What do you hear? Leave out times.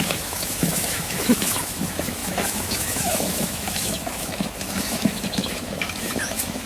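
A pack of African wild dogs feeding at a carcass: a busy run of tearing, chewing and scuffling noises, many short clicks and thuds, with brief high squeaks now and then.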